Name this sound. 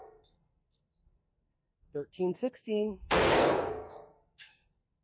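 pistol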